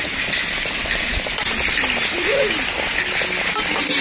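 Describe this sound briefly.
Metal ladle stirring fish curry in a metal pot, knocking against the pot several times with short sharp clinks.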